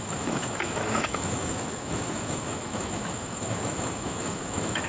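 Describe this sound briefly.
Steady high-pitched drone of insects in a summer chorus.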